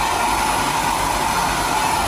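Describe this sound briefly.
Handheld hair dryer running steadily: a constant rush of air with a steady whine.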